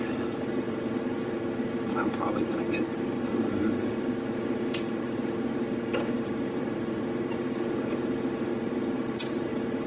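Steady low hum of the meeting room's background, with a few short sharp clicks from a laptop's touchpad as files are opened, the loudest click near the end.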